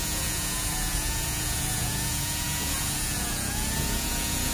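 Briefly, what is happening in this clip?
Electric angle grinder cutting into a metal rod: a steady high hiss of the disc on metal over the motor's whine, whose pitch dips slightly a few times as the disc bites.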